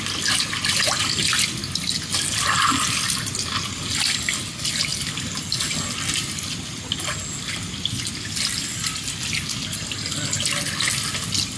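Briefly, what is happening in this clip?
Water dripping and splashing lightly while fruit is washed by hand.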